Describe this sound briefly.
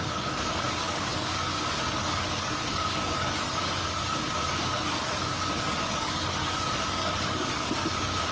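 Mustard oil expeller (screw press) running steadily while pressing seed: a continuous mechanical clatter and hum with a steady high tone.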